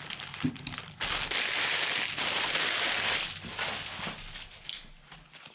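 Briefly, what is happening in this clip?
Clear plastic wrapping crumpled and crinkled in gloved hands.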